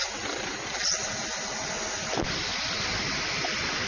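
Mini lathe running with its chuck spinning: a steady, hissing motor-and-gear whir. A brief high squeak comes about a second in, and a single sharp click about two and a half seconds in.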